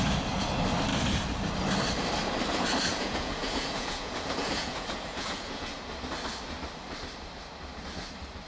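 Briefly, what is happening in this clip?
Electric-hauled container freight train rolling over a steel girder bridge: the wagons' wheels clatter over the rail joints in a steady clickety-clack with a heavy rumble.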